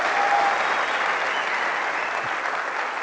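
Large audience applauding, many people clapping steadily.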